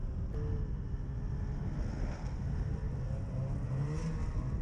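Snowmobile engines running, a steady low rumble; one engine note rises briefly about four seconds in.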